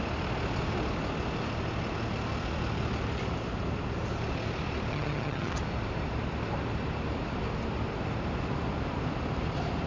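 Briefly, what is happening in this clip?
Busy city street traffic.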